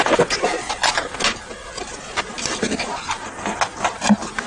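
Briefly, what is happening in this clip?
Handling noise on a speaker cabinet: a run of sharp clicks and knocks.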